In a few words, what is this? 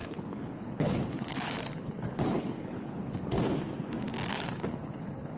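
fireworks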